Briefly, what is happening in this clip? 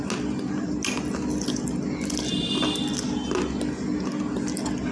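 A person chewing food close to the microphone.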